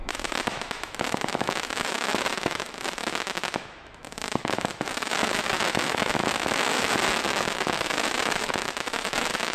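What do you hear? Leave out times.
Consumer firework batteries firing.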